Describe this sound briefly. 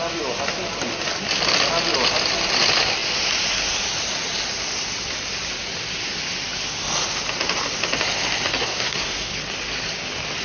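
Ski edges scraping and carving on hard-packed snow as giant-slalom racers turn past, heard as several swelling rushing scrapes.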